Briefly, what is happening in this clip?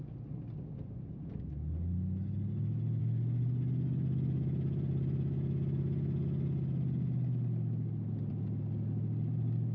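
A 2000 Chevrolet Silverado pickup's engine heard from inside the cab over steady road noise.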